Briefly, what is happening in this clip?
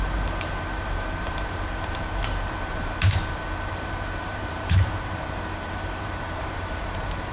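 Computer keyboard and mouse clicks, about nine sharp clicks at irregular intervals.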